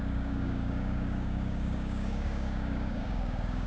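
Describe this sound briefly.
Ridden BMW R 1250 GS Adventure at road speed: the boxer-twin engine runs under a steady rush of wind on the rider-mounted microphone.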